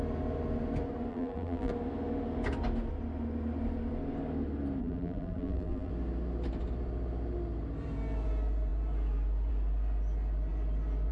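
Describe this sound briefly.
Kubota tractor's diesel engine running steadily, heard from inside the cab.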